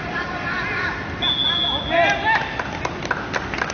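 Spectators' voices calling out at a sambo bout, with a single steady high whistle-like tone lasting about a second, then scattered hand claps in the second half.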